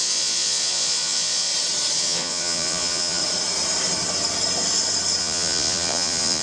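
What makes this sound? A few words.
steam locomotive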